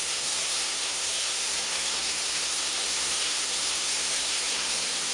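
Waterfall pouring steadily over a rock face into a pool: a constant, even rush of falling water.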